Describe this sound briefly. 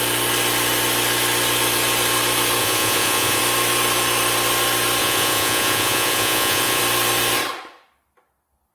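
Parkside PKA 20-LI-A1 cordless inflator/compressor inflating a car tyre through its hose.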